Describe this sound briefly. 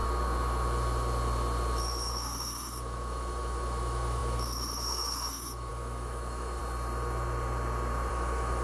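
Bench grinder motor running with a steady hum and a constant high whine, while hardened O1 tool steel is pressed against the grinding wheel to shape a boring bar's cutting edge.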